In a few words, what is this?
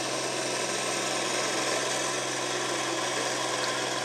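tractor engine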